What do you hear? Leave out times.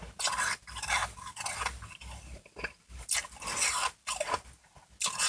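Shaved ice being chewed and crunched in the mouth, a rapid, irregular run of short crunches.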